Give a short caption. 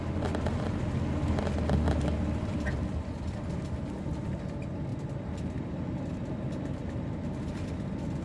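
Inside a moving 2007 MCI D4500CL coach: its Caterpillar C13 ACERT inline-six diesel runs with road and cabin noise.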